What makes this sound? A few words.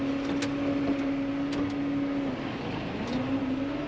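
tractor engine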